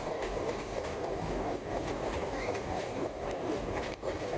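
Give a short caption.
Empty freight wagons, mostly mineral hoppers, rolling past at close range: a steady, loud rolling noise of wheels on rail, with occasional sharp clicks.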